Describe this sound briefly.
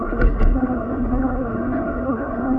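Ride noise from a bicycle-mounted camera: a steady hum of several held tones with a few sharp clicks scattered through.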